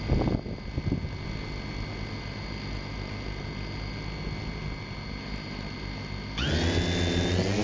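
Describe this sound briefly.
DJI Phantom 2 quadcopter's electric motors and propellers start up and idle with a steady whine, close to the onboard camera.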